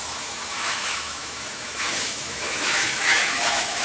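A steady, faint hiss of background noise with no speech in it. It grows slightly louder about three seconds in.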